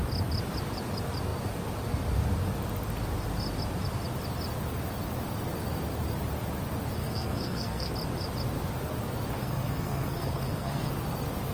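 An insect calling in the undergrowth: short trains of about six rapid, high-pitched pulses, repeated roughly every three and a half seconds, over a low rumble.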